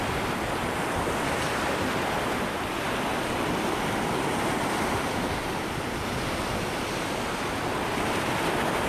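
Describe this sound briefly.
Small surf on a sandy beach.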